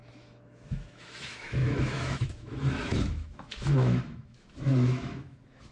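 A man's voice making loud, wordless, repeated sounds about once a second, after a single thump about a second in.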